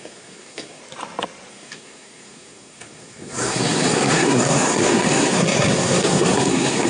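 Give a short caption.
Model train running on sectional track: a small locomotive motor with the wheels of the tank wagons rattling over the rails.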